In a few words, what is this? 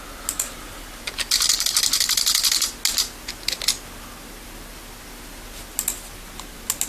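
keyboard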